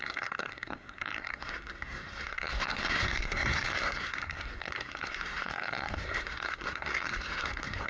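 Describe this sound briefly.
Hurricane wind driving heavy rain against the camera: a dense crackle of raindrops striking the lens and housing, swelling and easing in gusts.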